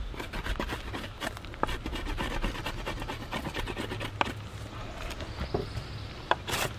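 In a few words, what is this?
wood cutting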